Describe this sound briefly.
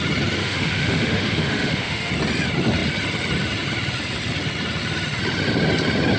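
Motorcycle engine running steadily while being ridden along a rough dirt road.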